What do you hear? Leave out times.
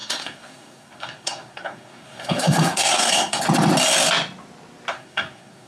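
Husqvarna 55 chainsaw's recoil starter pulled several times in groups, the rope whirring out and the engine turning over fast without firing, with small clicks of handling between pulls. It won't catch because the ignition gives no spark.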